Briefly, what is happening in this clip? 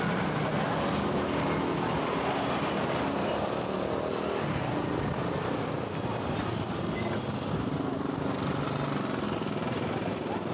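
Steady street traffic, mostly small motorbike engines running and passing by.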